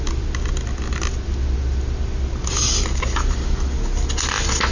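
Pages of a hardcover picture book being turned and handled, the paper rustling in a few short spells, most clearly about three seconds in and again near the end, over a steady low hum.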